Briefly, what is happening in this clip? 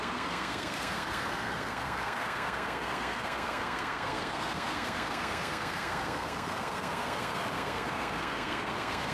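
Tugboat's diesel engines running as it manoeuvres on a river, over a steady wash of traffic and water noise.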